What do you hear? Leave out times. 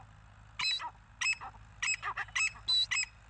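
Grey francolin calling.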